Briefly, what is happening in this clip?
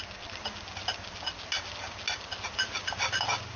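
A metal spoon scraping and knocking against a saucepan as the melted sugar and potassium nitrate mixture is scraped out, giving irregular clicks and taps over a low steady hum.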